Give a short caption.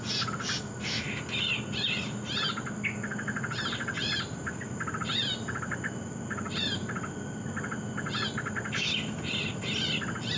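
Small birds calling.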